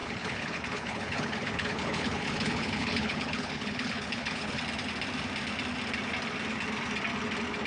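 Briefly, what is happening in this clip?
Engine-driven corn sheller machine running steadily.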